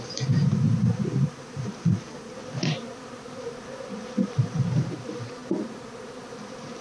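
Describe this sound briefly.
Honeybees buzzing around an open hive: a steady hum, with louder swells as bees fly close past.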